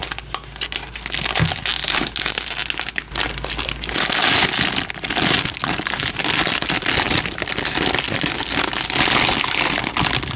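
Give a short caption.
Foil wrapper of a jumbo chocolate egg crinkling and tearing as it is pulled open and peeled off.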